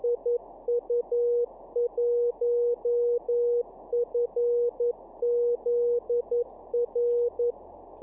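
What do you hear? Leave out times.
Simulated Morse code (CW) from the Morse Runner contest simulator.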